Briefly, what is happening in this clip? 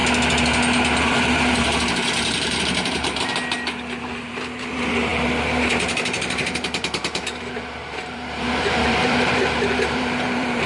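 Diesel engine and hydraulics of a rail-bound track maintenance-of-way machine running steadily with a mechanical rattle.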